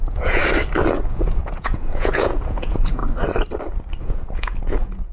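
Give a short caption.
Close-miked mouth sounds of a person eating ripe mango.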